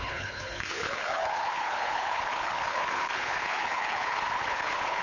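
The band's final held chord rings for about a second and cuts off. Then the studio audience breaks into steady applause.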